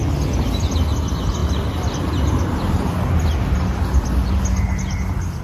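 Outdoor ambience: a steady low rumble with small birds chirping and trilling over it.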